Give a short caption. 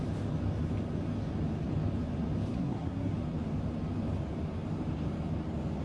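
Steady low hum and rumble of supermarket background noise, with a few faint clicks.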